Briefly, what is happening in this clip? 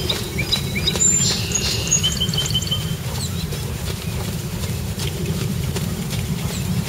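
A horse trotting on a sand arena, its hoofbeats soft over a steady low background rumble.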